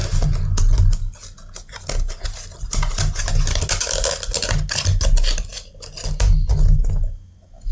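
A black cardboard perfume presentation box being opened and handled: a run of small clicks, scrapes and rustles, with a brief lull about two seconds in.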